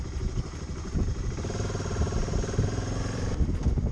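Motorcycle engine running on the move, with steady low wind rumble. The engine note climbs for a couple of seconds in the middle and falls away suddenly about three and a half seconds in.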